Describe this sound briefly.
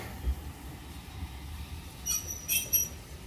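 Steam-hauled train of heritage coaches rolling past, wheels rumbling steadily.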